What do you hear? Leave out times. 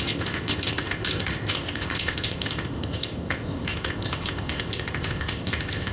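Fast, continuous typing on a mechanical keyboard fitted with CMK Peach Blossom keycaps: a dense, unbroken stream of key clacks, keys struck in quick succession as in a typing speed test.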